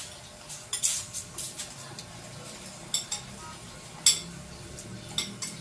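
Spoons and forks clinking against plates as several people eat, with sharp clinks scattered through, the loudest about three and a half seconds in.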